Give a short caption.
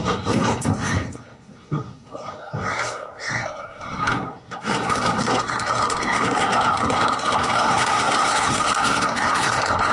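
Birds calling in short, repeated calls.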